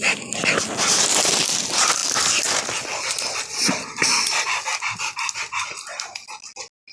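Dogs digging and nosing in loose dirt: paws scraping and scattering earth in a dense scratchy rush with many small clicks, loudest about a second to three seconds in, with panting and sniffing.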